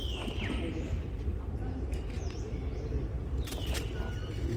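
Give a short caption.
Baby long-tailed macaque giving three faint, high-pitched squeals, each sliding down in pitch, while an older monkey grabs at it.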